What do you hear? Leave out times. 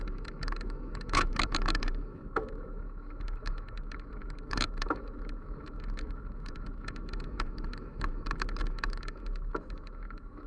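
Handling and mount noise from a camera moving along a bumpy forest dirt path: a steady low rumble with frequent rattles and knocks.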